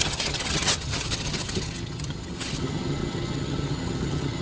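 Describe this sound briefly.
Plastic food packaging crinkling and rustling in two long stretches. Between them comes a steady low hiss of water boiling in a frying pan on a cassette gas stove.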